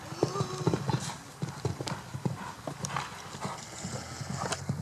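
Hoofbeats of a horse cantering across a sand arena, a quick run of knocks with no break.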